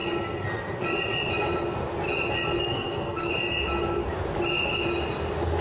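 A mikoshi procession passing: a shrill, high ringing comes about every second, five times, in rhythm with the bearers, over a dense background of crowd noise.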